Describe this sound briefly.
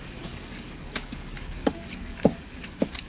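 Bare hands kneading and mixing a heap of wet clay with water, giving irregular soft slaps and squishes of mud.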